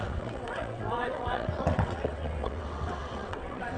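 Scattered shouting from players and spectators at a soccer game, with one sharp thud about two seconds in from a soccer ball being kicked.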